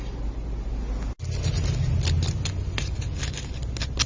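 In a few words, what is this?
brush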